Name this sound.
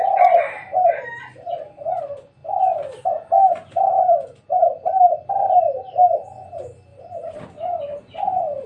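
dove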